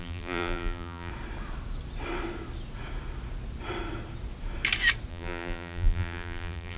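A person breathing hard in regular, heavy breaths about every one and a half seconds, with a brief sharp rattle a little after four and a half seconds in.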